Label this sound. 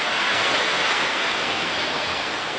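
water and wind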